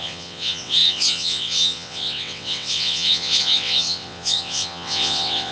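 Many caged birds chirping and calling at once: a dense, unbroken chatter of quick high calls.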